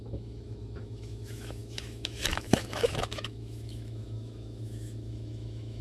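Plastic trading-card pages rustling and crinkling as they are handled, for about a second and a half near the middle, with a few sharp clicks, over a low steady hum.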